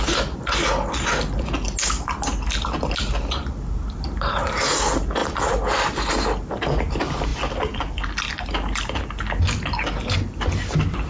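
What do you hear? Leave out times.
Close-miked chewing and lip smacking of cooked, saucy enoki and oyster mushrooms: wet mouth sounds with many short clicks and a few louder sharp smacks.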